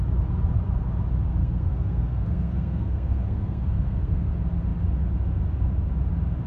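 Steady low rumble of a car's tyre and road noise, heard from inside the moving car's cabin.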